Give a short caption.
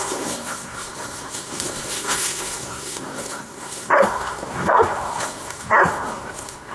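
Hunting hound barking at a wild boar held at bay in the brush.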